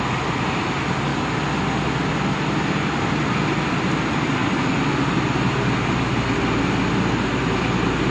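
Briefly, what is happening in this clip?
Heavy truck's engine running steadily under load as it slowly approaches, growing slightly louder.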